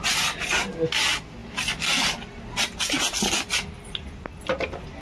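Hands rubbing wet Holi colour onto a face close to the microphone: a series of rasping rubbing strokes, roughly one a second, dying away in the last second or so.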